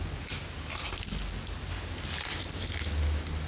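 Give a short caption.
Thin clear plastic bag crinkling and crackling in the fingers as slime is squeezed out of it, in scattered sharp crackles.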